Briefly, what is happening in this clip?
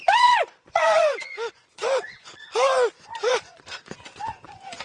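Frightened shrieking.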